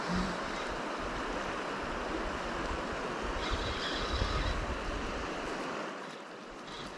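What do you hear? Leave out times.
Fast river current rushing over stones, a steady wash of water noise, with wind buffeting the microphone.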